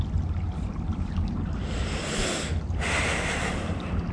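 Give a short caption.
A small woodland stream trickling and rippling steadily, under a low rumble.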